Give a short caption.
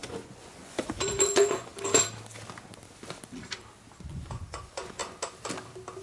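Scattered clinks and knocks of metal shop items being handled, a few of them with a short metallic ring, mixed with footsteps on a rubber shop mat.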